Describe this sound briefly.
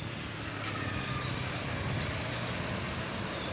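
A loaded Mitsubishi Canter diesel truck approaching and passing close by, its engine running with a low, steady drone that grows louder as it nears, over passing road traffic.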